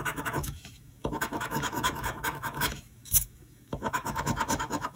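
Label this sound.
scratch-off ticket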